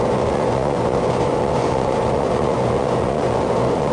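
Man-made tornado exhibit's fans running steadily, a constant rushing of air over a low electrical hum. A brief burst of noise comes right at the start.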